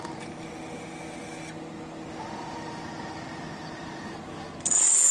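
CRS F3 industrial robotic arm's servo motors running with a steady whine of several held tones as the arm moves. About four and a half seconds in, a sudden loud, high whirring rush lasts under a second and then cuts off, leaving a fainter hum.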